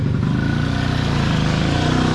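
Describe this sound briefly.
A loud motor engine running, its pitch shifting.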